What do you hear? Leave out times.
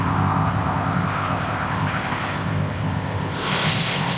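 Motorcycles and cars passing on a motorway: a steady engine drone with tyre rush that swells several times as vehicles go by, and engine notes that slide in pitch as they pass.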